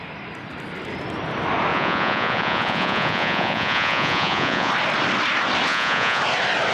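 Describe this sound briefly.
Two F/A-18 Super Hornets' twin jet engines running at takeoff power as the jets take off one after another.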